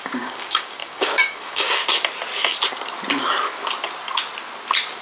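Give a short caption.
Close-up eating of roast chicken by hand: irregular wet chewing and mouth smacks, with bites and crunches of the skin. A few sharper clicks stand out.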